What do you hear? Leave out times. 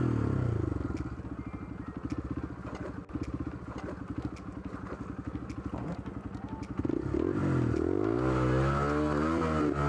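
Small single-cylinder four-stroke dirt bike engine on a trail, the throttle blipped on and off so the revs rise and fall over and over.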